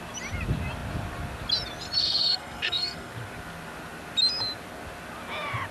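Gulls calling on a beach: a scatter of short, high calls, some falling in pitch and one quick run of calls about two seconds in. A brief low rumble about a second in.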